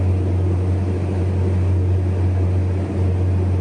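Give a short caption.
A loud, steady low hum.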